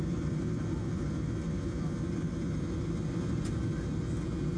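Cabin noise of a Boeing 737-800 on its takeoff roll: the twin CFM56 turbofans at high thrust and the runway rumble, heard from inside the cabin as a loud, steady low roar.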